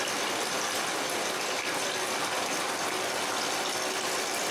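Steady sizzling hiss of green capsicum pieces frying in oil in a covered non-stick pan on a medium gas flame.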